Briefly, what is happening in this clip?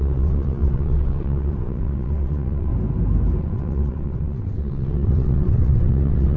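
Steady low road rumble heard from inside a car cruising on a highway.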